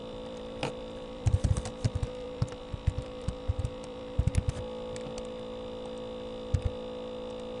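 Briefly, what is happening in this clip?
Steady electrical mains hum on the recording, with clusters of short computer mouse and keyboard clicks during on-screen editing.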